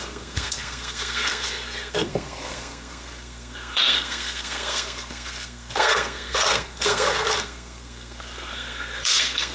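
Workbench handling noises: two sharp knocks, one about three and a half seconds in and one near the end, with scraping and rubbing between them as rock chips and grit are brushed about on a hard countertop.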